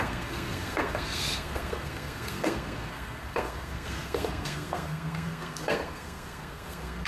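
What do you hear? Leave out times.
Screwdriver clinking and clicking against screws and a steel leg mounting plate as the screws are driven in.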